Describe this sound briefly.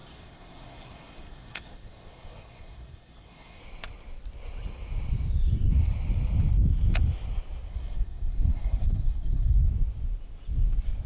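Baitcasting reel being cranked in short spells as a hooked fish is played, with a few sharp clicks.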